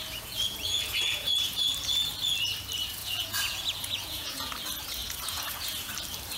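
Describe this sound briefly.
A brood of domestic ducklings peeping, with rapid runs of short high chirps that rise in a few louder bursts.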